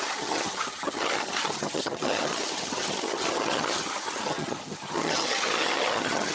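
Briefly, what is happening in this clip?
Wind rushing over the camera microphone, mixed with skis scraping and hissing over hard, wind-packed snow during a fast downhill descent. The rushing swells and dips with the turns.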